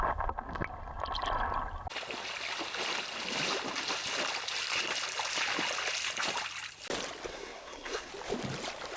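Water sloshing and splashing around a camera dipped in a brook while a brook trout is released by hand. About one and a half seconds in, this switches abruptly to the steady rush of the shallow brook running over stones.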